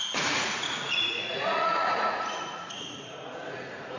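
A badminton racket strikes the shuttlecock with one sharp crack about a third of a second in, followed by short high squeaks of players' shoes on the wooden court floor.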